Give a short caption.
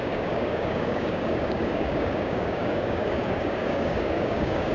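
River rapids rushing steadily, a loud, even sound of running water.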